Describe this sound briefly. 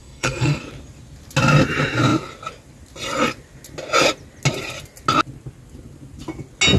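Irregular clinks and clicks of metal objects knocking against each other, some sharp and loud, coming in quick clusters with short gaps.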